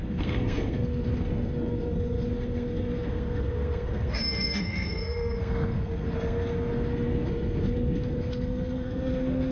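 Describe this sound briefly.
Trike riding on a paved path: steady rumble of wind and tyres with a hum that drifts slightly in pitch.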